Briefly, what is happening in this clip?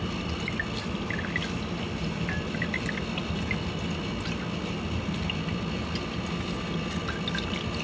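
Liquid trickling and dripping into a large pot, with many small scattered drips over a steady background hum.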